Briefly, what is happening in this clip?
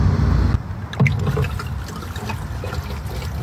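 Sharp clicks of plastic car trim being handled.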